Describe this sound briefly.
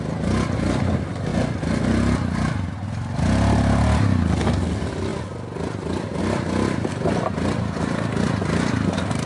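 A four-wheel ATV engine running and revving unevenly as the machine climbs over rocks and rough ground, its rumble rising and falling.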